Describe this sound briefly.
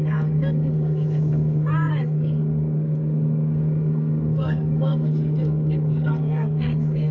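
Car engine running at idle with a steady low hum inside the cabin.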